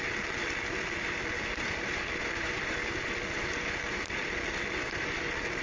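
Steady hum of a small electric motor running, with four short sharp clicks scattered through it.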